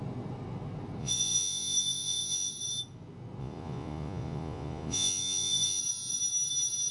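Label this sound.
buzzer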